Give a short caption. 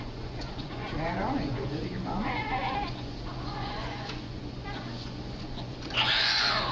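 Newborn baby crying in short, wavering wails.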